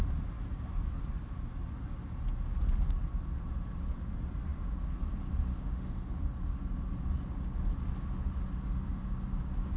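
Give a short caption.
A car driving along a road: a steady low engine and tyre rumble, broken by scattered short clicks or knocks.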